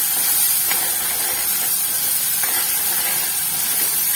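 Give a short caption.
Onion-and-spice masala sizzling in hot oil in a non-stick kadai, a steady frying hiss, with the metal spatula scraping and ticking against the pan now and then as it is stirred. The masala is being fried until the oil separates.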